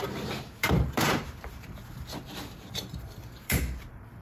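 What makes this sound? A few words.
handsaw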